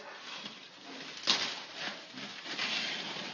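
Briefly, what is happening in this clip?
Soft protective sleeve rustling and crinkling as it is handled and pulled up off a 27-inch iMac.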